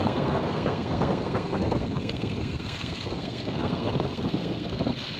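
Wind buffeting the microphone at sea, a loud, irregular rumbling noise.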